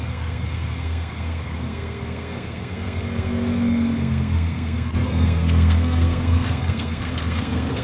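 A steady low hum runs throughout. From about halfway, liquid sloshes and splashes in a stainless steel bowl as a hand mixes the soy-sauce marinade.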